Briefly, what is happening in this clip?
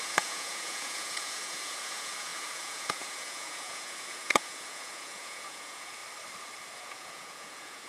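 Rushing water of an artificial waterfall in a lazy river, a steady hiss that slowly fades as the tube drifts away from it. A few sharp taps break through it.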